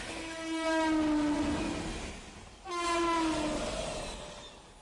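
Indian Railways locomotive horn sounding twice, a longer blast of about a second and a half and then a shorter one, each sliding down in pitch. Beneath it is the rumble of coaches running through at speed.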